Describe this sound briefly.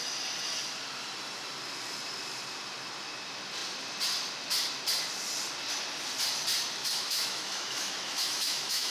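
New York City subway R142 train pulling out of the station. A steady rumble with a faint high whine as it starts off.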